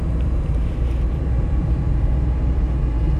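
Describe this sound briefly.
Steady low rumble of a car driving slowly, heard from inside the cabin, with intermittent low voices.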